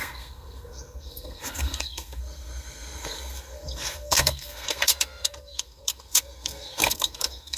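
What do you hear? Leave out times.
Utility knife blade scraping the plastic trim around the cigarette-lighter socket hole, giving a scattered series of sharp scrapes and clicks. Birds chirp faintly in the background.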